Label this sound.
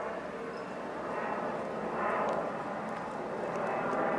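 engine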